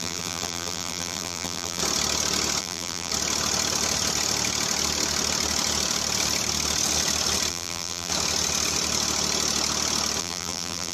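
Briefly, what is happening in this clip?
Old tractor's diesel engine, bonnet off, running steadily with an even low beat.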